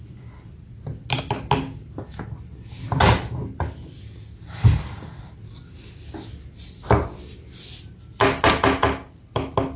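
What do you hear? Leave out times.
A knife cutting fresh produce on a cutting board.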